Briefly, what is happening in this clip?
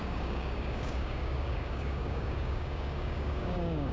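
Yamaha Grand Filano Hybrid scooter cruising at about 50 km/h: a steady low rumble of wind and road noise, with a faint hum from its 125 cc single-cylinder engine.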